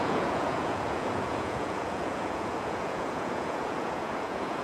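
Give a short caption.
Small waves breaking and washing up a sandy beach in a steady rush of surf, with some wind on the microphone.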